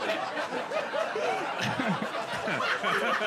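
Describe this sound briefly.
Comedy club audience laughing at a roast joke, with many voices laughing at once.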